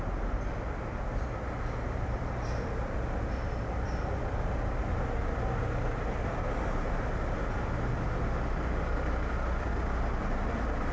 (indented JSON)
{
  "title": "Rua de Sāo Joāo, Angra do Heroísmo, Portugal - Rua São João",
  "date": "2019-11-08 09:57:00",
  "description": "These recordings are part of the Linschoten Workshop, a work done with the students of the Francisco Drummond school of eighth year.\nA sound landscape workshop with which a mapping has been made walking the city of Angra do Heroísmo, a world heritage site, through the Linschoten map, a map of the XVi century, which draws the Renaissance city. With the field recordings an experimental concert of sound landscapes was held for the commemorations of UNESCO. 2019. The tour visits the city center of Angra. Jardim Duque da Terceira, Praça Velha, Rua Direita, Rua São João, Alfandega, Prainha, Clube Náutico, Igreja da Sé, Igreja dos Sinos, Praça Alto das Covas, Mercado do Duque de Bragança-Peixeria.\nRecorded with Zoom Hn4pro.\n*In front of a really good bakery.",
  "latitude": "38.65",
  "longitude": "-27.22",
  "altitude": "22",
  "timezone": "Atlantic/Azores"
}